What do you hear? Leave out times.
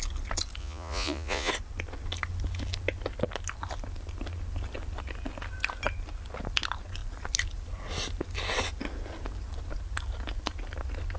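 Close-miked eating: a pastry dunked in a milky drink being bitten and chewed, with many short crunchy clicks and wet mouth sounds.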